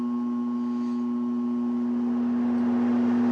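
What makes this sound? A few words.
air conditioner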